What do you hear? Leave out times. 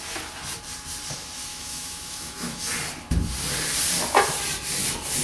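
Paper backing being peeled from a vinyl wall decal as hands rub the decal down onto the wall.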